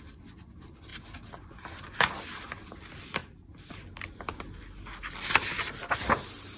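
Pages of a hardcover picture book being handled and turned: faint paper rustling and scraping with a few light ticks.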